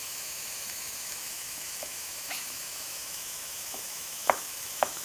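Chicken pieces frying in a pan, sizzling with a steady hiss. Two short knife clicks on a cutting board come near the end as a tomato is sliced.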